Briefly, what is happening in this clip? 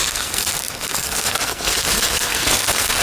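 Bundle of dry cut water reed rustling and crackling as it is handled and bound with a strip of willow bark, with many small irregular snaps from the stems.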